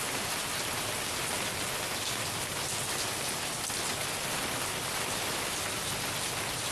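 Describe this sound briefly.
Steady rain falling: an even hiss with scattered sharp ticks of individual drops.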